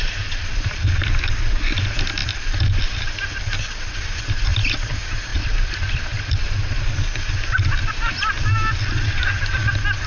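A body in winter clothing sliding feet-first down a packed-snow ski run, with a steady low rumble of wind and friction on the body-worn camera and scattered scrapes and knocks. A few faint distant calls come in near the end.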